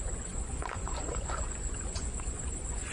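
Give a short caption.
Shallow water sloshing and splashing in a few small bursts around legs in the water, over a steady high-pitched insect trill.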